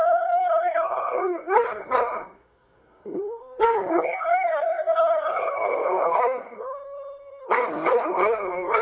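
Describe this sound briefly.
Old English Sheepdog howling, set off by the weekly emergency broadcast system test: two long, wavering howls, each trailing off into short yelps.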